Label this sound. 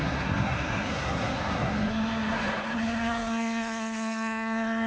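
rally car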